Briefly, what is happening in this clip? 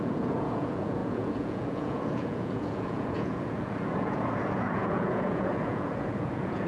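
AIDAmar cruise ship's engines running as it manoeuvres slowly.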